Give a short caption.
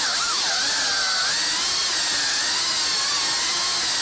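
Small FPV drone's brushless motors and propellers whining, the pitch rising and falling with the throttle.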